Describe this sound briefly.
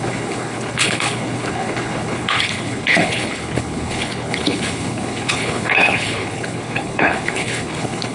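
Two wooden spoons tossing a chopped nopal cactus salad in a ceramic platter: irregular clacks and scrapes of wood against the plate.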